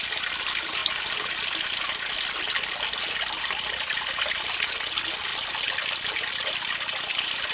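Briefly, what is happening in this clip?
Small garden-pond waterfall spilling down stacked stones into the pond: a steady splashing trickle of falling water.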